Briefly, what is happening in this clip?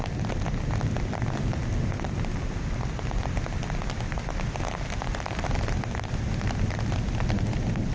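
Steady heavy rain, with countless separate drop taps over a continuous low rumble.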